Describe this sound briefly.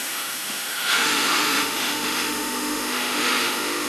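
Tefal Effectis GV6720 steam generator iron releasing steam in long hissing bursts, separated by a few sharp clicks.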